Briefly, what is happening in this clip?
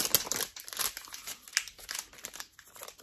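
Clear plastic fly packet crinkling in the hands in irregular bursts as it is opened to get at the streamer fly inside.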